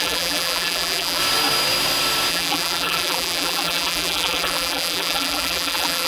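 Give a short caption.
Fadal CNC machining center running, a steady high spindle whine over machine hum and hiss as it cuts side-dot holes in guitar fretboards with a 1/16" end mill.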